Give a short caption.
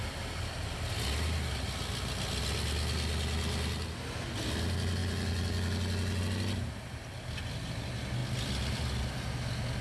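Off-road Jeep engine running under load, its pitch rising and falling in spells as it is revved and eased off.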